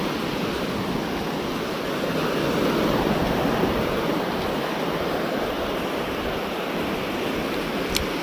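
Small waves washing up on a sandy beach, with wind on the microphone: a steady rushing noise. A single brief sharp click comes near the end.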